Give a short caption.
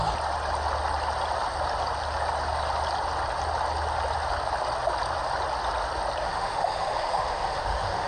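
Steady rushing of flowing water, as from a stream or small waterfall.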